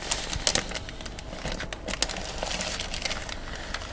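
Thin plastic fish-shipping bag crinkling and crackling in irregular sharp bursts as hands grip and open it.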